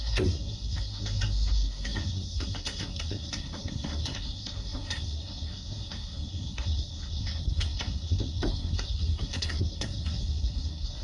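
Irregular light clicks and taps from hands working at a disc brake caliper as it is lined up over the rotor and its bolts are started.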